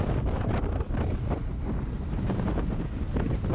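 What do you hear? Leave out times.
Motorcycle riding up a mountain road, heard through heavy wind rush on a helmet-mounted microphone, with the engine note underneath.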